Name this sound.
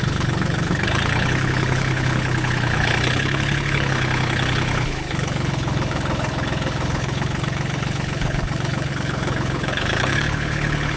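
tractor engine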